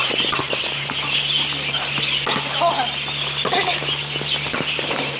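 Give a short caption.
Volleyball struck by players' hands in a practice rally: several sharp slaps.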